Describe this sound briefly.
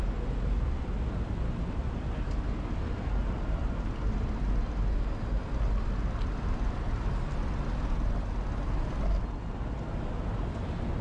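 Wind rumbling on the microphone during a bicycle ride, with street traffic noise and a few faint clicks.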